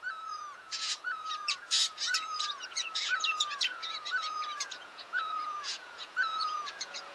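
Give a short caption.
Chorus of songbirds.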